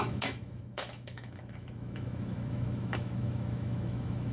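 Several sharp clicks and cracks within the first second and a half, then single clicks about three seconds in and at the very end, over a steady low hum.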